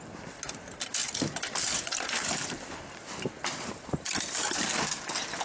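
Icicles snapping and breaking off a roof edge as they are grabbed and knocked down, a rapid clatter of sharp cracks in two bursts, the first about a second in, the second about four seconds in.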